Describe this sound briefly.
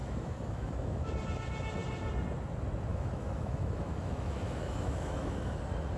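Steady wind and engine rumble of a motorbike riding through city traffic.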